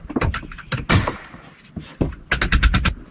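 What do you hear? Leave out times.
Carpentry work on wood.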